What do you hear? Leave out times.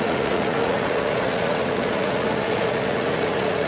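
Feed-processing machinery of a small feed pellet plant running steadily, a constant mechanical hum and whir.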